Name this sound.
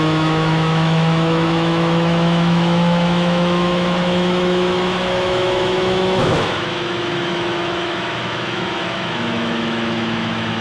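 car engine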